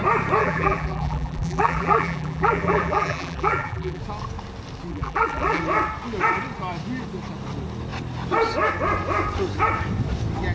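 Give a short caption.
A dog barking in quick bursts of several barks each, about seven bursts with short pauses between them, over a steady low hum.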